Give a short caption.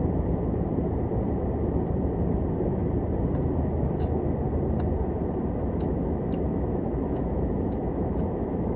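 Steady low rumble inside a car cabin.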